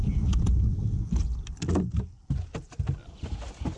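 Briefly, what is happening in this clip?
Gusty wind rumbling on the microphone on the front deck of a bass boat.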